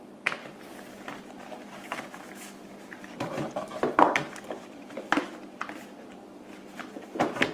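White cardboard boxes and manuals being handled, slid together and set down on a glass tabletop: scattered soft knocks, taps and rustles, the firmest cluster about halfway through.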